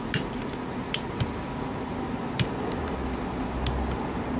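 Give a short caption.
Lock pick and tension wrench working the pin stack of an Illinois Duo padlock: about a dozen small, irregular metallic clicks and ticks as the pick probes the pins.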